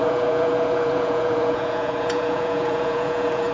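Steady whirring hum of a bench fume extractor fan, with two clear steady tones in it.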